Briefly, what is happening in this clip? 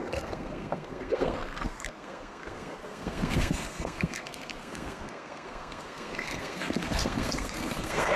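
Shallow creek water sloshing and splashing close by, with scattered small clicks.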